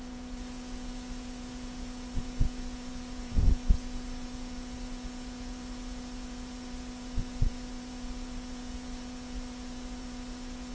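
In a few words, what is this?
hum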